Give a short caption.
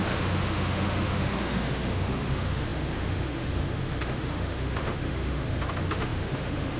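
Steady rushing hiss of floodwater pouring over a road crossing, with rain.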